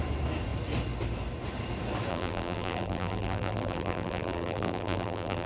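Kurobe Gorge Railway trolley train rolling along, heard from inside a passenger car: a steady rumble from the running gear, with now and then a clack from the wheels.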